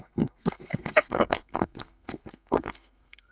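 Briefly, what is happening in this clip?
Mock-ASMR mouth sounds made right up against a microphone: a quick run of wet clicks and smacks.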